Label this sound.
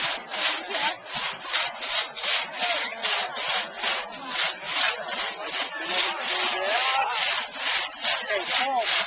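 crosscut saw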